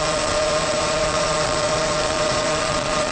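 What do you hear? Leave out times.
Moped engine pulling away under way: its pitch dips briefly.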